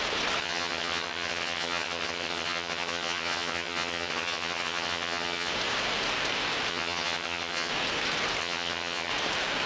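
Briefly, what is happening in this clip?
Steady rain falling on a surface: an even hiss with scattered sharper drop impacts.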